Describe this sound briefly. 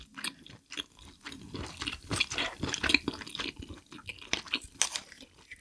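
Close-miked chewing of spicy braised abalone and rice, a dense run of wet, irregular mouth clicks and bites.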